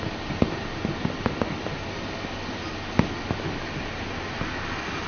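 Distant fireworks going off: irregular dull bangs of aerial shells, the loudest about two and a half seconds in, over a steady background of city noise.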